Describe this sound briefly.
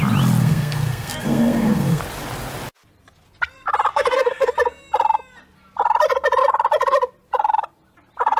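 An American bison gives three low bellows.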